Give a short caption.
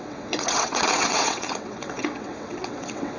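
Thin plastic bread wrapper crinkling as it is handled and pulled down around a pastry, in two main bursts with small scattered crackles between.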